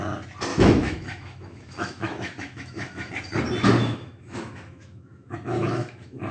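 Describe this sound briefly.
Two Lhasa Apsos play-fighting, growling and panting in uneven bursts.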